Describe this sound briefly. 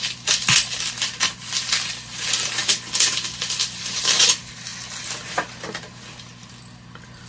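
Plastic wrapping crinkling and tearing as a small bottle is unwrapped by hand.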